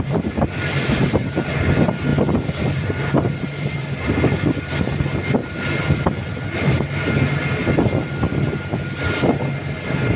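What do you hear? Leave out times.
Twin 300 hp outboard motors running steadily at high speed, a continuous engine drone under the rush of wind and churning water from the wake.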